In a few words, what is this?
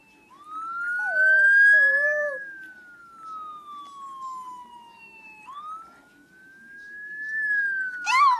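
siren and dog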